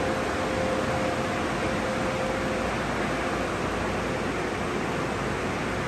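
Car wash tunnel machinery running, with a cloth top brush spinning over a car: a steady, even rush of noise with a faint whine that comes and goes.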